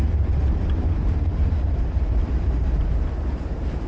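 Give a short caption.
Tram running on its rails.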